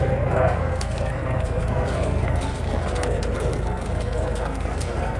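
Mute swans and mallards dabbling at floating feed pellets on the water: a rapid, irregular run of small clicks from their bills at the surface, over a low steady rumble.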